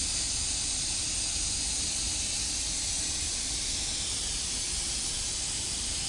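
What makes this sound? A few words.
hiss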